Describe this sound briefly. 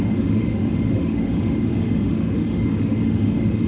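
Steady jet engine and airflow noise heard inside the cabin of a Boeing 767-400: a constant low rumble with a few steady whining tones above it.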